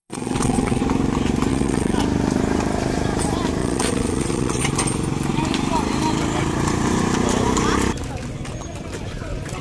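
Horse hooves clip-clopping on a road among horse-drawn carts, with voices in the background. A steady low rumble underlies it and stops abruptly about eight seconds in.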